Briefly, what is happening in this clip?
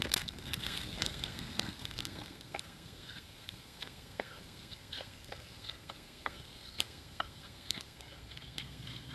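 Small twig fire crackling as it catches.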